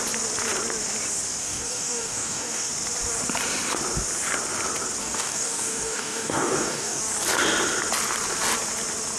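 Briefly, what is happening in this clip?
A steady high-pitched insect chorus, with a few sharp clicks and rustles over it.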